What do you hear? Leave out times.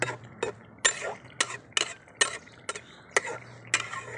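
Metal spatula clinking and scraping against a metal karahi while a simmering curry is stirred.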